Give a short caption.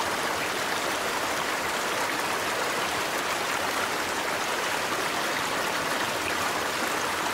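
Flowing river water: a steady, even rush.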